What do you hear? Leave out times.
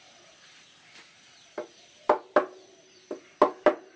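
A wooden mallet driving a chisel into a wooden log for a kulkul slit drum.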